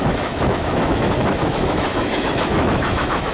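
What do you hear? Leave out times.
Steam-hauled passenger train running at speed, heard from an open carriage window.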